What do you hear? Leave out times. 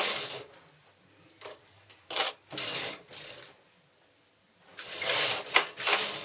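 Knitting-machine carriage sliding back and forth across the metal needle bed while knitting rows.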